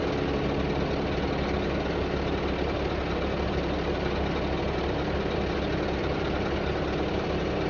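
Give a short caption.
Scania R tipper truck's diesel engine running steadily while the hydraulic tipper body is raised.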